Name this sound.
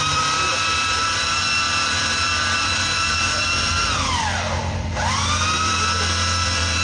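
electric drill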